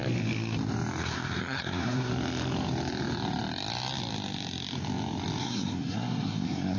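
Off-road racing engines revving up and down as riders go round a dirt track, several engines overlapping, dipping a little in the middle and louder again near the end.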